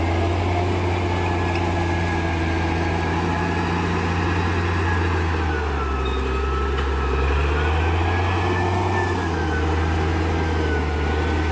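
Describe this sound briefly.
Crawler bulldozer's diesel engine running steadily with a wavering whine over its low drone.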